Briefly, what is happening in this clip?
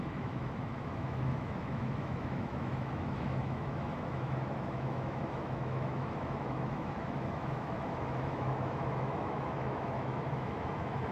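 Montréal Metro Azur rubber-tyred train running at speed between stations, heard from inside the car.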